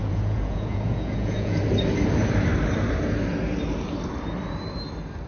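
A motor vehicle driving past: its engine hum fades just after the start, leaving road and tyre noise that swells briefly and then slowly dies away.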